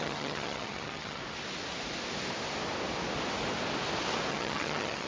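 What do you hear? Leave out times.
Aegean Sea surf breaking and washing up a sandy beach.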